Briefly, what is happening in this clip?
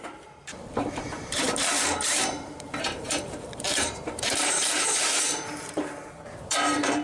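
Metal scraping and rattling on a steel charcoal grill as coiled-spring heat-diffuser grips and their bolts are fitted to the handles.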